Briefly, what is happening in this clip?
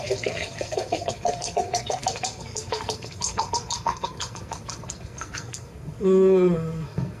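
Juice poured from a plastic jug into a glass mason jar.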